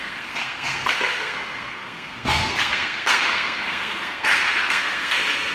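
Ice hockey play: about five sharp cracks and knocks of sticks and puck on the ice and boards, the heaviest a little before halfway with a dull thud, over the steady noise of skates on the ice.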